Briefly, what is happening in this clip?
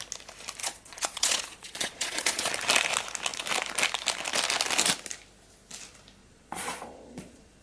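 Clear plastic packaging bag crinkling as it is handled and opened.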